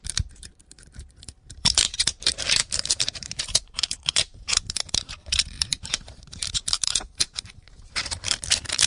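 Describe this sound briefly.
Metal rattling: irregular runs of sharp clicks and clinks.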